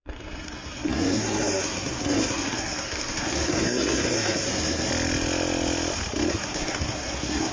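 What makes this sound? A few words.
dirt bike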